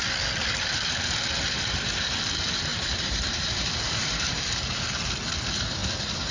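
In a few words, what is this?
toy train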